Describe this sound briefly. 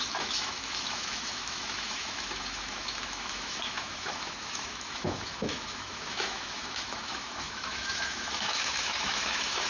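Panga fish fillets frying in oil in a nonstick pan.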